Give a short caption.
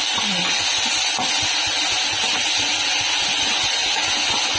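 Chopped onions and tomatoes frying in oil in a steel pan, sizzling steadily, while a slotted metal spoon stirs the masala and scrapes and clicks against the pan now and then as the turmeric and chilli powder are mixed in.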